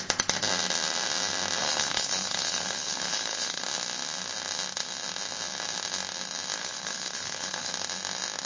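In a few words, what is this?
welder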